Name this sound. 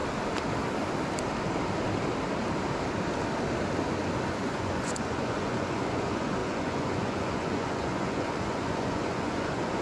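creek water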